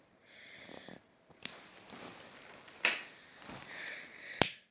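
Disposable gas lighter struck three times, each strike a sharp click followed by up to about a second of hissing.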